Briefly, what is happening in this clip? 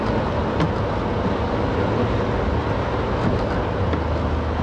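Car driving, heard from inside the cabin: a steady low engine drone with tyre and road noise, and a few scattered sharp knocks.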